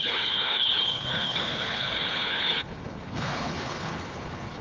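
Freight train of autorack cars rolling past on the rails, with a steady high-pitched squeal from the wheels that cuts off abruptly about three seconds in. The rumble and rattle of the passing cars carries on after it.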